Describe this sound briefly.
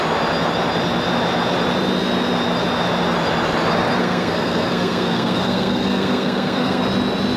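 Quadcopter's electric motors and propellers humming steadily in flight, heard close up from the drone's own camera, with wind rushing over the microphone.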